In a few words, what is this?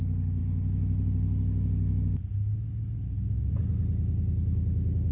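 car engine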